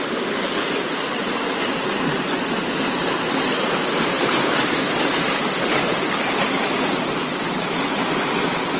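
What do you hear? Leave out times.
Sea surf washing and breaking against a rocky shore.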